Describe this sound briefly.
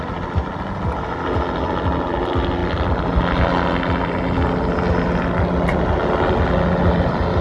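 Small helicopter flying overhead.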